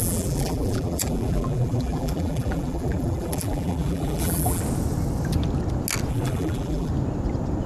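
Steady low outdoor rumble with three sharp taps, about one, three and a half and six seconds in; the last tap is the loudest.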